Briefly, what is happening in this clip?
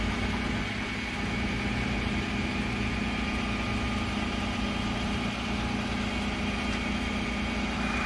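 Heavy tow truck's diesel engine idling, a steady low drone with a constant hum.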